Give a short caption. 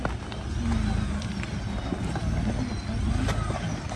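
Pickup truck crawling slowly over a rocky dirt trail: a steady low engine and tyre rumble, with scattered sharp clicks of stones under the tyres.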